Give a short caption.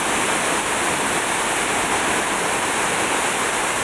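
La Fortuna Waterfall plunging into its pool: a steady, unbroken rush of falling water.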